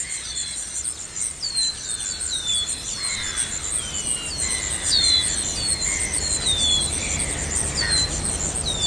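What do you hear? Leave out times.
Outdoor nature ambience: birds calling in many short, quick, falling chirps over a steady high pulsing insect trill and a low rumble.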